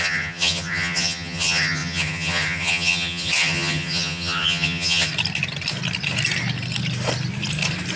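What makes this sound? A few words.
bird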